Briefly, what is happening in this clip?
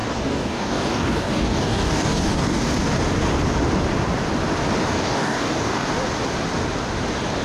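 Ocean surf breaking and washing over rocky ledges.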